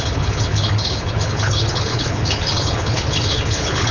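Steady low hum and hiss of room noise, with faint light ticks scattered through it.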